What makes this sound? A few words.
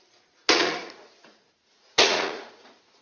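cabinet door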